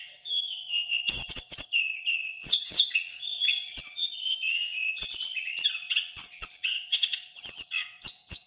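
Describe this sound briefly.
Male sulingan gunung singing a rapid, unbroken run of varied high whistles, trills and chirps.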